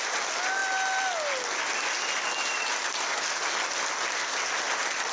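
A small crowd clapping steadily, with a drawn-out whoop about half a second in that drops in pitch at the end, and a brief high-pitched tone just after it.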